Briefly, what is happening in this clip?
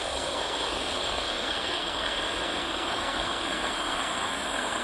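Airbus A310-308F freighter's twin General Electric CF6 turbofans at take-off thrust.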